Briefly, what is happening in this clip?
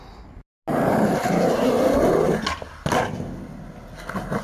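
Skateboard wheels rolling on concrete, with repeated sharp clacks of the board popping and landing.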